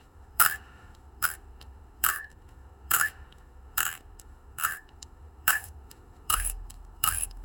Sound effects > Objects / House appliances
TOONBoing-Blue Snowball Microphone, CU Jaw Harp Boinks, Comical Water Drips Nicholas Judy TDC
Jews harp boinks. Comical water drips.